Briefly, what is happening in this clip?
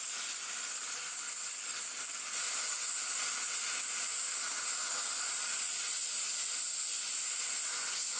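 Spray-welding torch flame hissing steadily while it preheats a spot on a cast-iron cylinder head, bringing the metal to a red, wet-looking glow before the powder is sprayed on.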